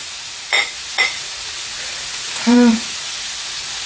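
Two sharp knife strikes on a chopping board while radishes are cut, over a steady faint sizzle from a frying pan on the hob. About three seconds in, a short hummed vocal sound.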